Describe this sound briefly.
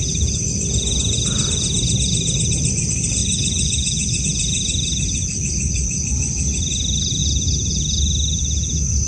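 Night insects calling steadily, a crickets-and-katydids chorus.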